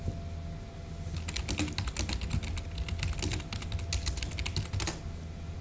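Typing on a computer keyboard: a quick run of keystrokes starting about a second in and stopping about four and a half seconds in, over a low steady hum.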